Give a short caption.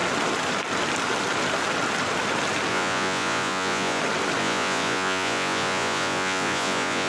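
Heavy rain falling steadily on broad leaves and wet ground, a dense, even hiss of drops that keeps up without a break.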